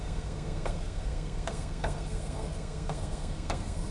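Pen tip tapping and clicking on an interactive touchscreen board during handwriting: irregular sharp clicks, one or two a second, over a steady low hum.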